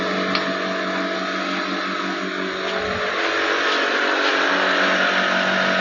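Two electric water pumps of a home reverse-osmosis water system running together, a steady motor hum over a hiss, getting a little louder.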